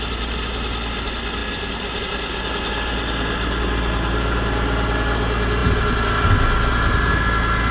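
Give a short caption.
Kubota B2650 compact tractor's three-cylinder diesel engine running steadily close by, together with its front-mount snowblower.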